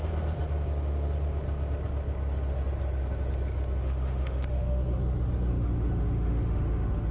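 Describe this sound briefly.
Ski-Doo Tundra snowmobile engine running steadily while riding.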